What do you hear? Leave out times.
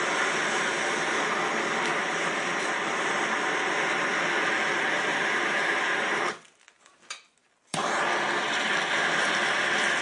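Hand-held gas torch running with a steady rushing flame, heating a gearbox housing to break the grip of thread-locker on a bolt.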